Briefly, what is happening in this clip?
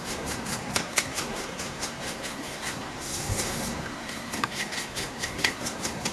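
A stiff 1-inch paintbrush scrubbing and flicking over a model steam locomotive's boiler details as an oil wash is worked into the crevices.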